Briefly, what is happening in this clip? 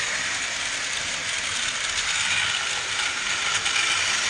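Battery-powered toy trains running on plastic track: a steady whirring hiss from their small motors and wheels.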